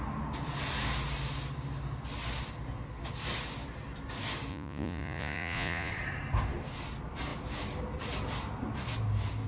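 Broom sweeping a floor: a series of irregular brushing strokes, roughly one or two a second. A single sharp knock about two-thirds of the way through is the loudest sound.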